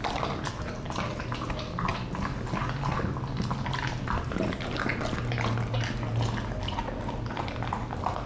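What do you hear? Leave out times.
Doberman chewing and tearing at a raw turkey breast, a continuous run of irregular bites and smacks.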